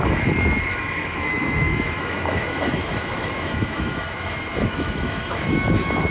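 Electric fishing reel's motor whining steadily as it winds in line on a hooked fish, over wind buffeting the microphone.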